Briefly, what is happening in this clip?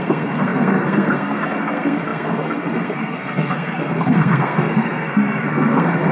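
Underwater noise heard through a dive camera's housing: a steady crackling, bubbling wash from scuba divers' exhaled breath.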